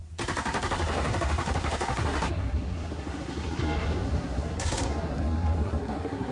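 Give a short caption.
Repeated bursts of machine-gun fire over a steady low rumble: short rapid volleys.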